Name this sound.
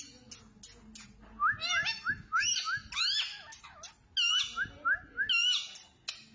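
parakeet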